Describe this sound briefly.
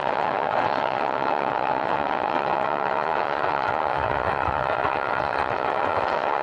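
Three-cylinder Peppercorn A1 Pacific steam locomotive Tornado working a passenger train, its exhaust heard as a steady, even rush without distinct beats.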